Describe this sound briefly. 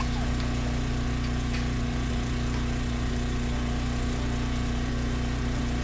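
An engine idling steadily.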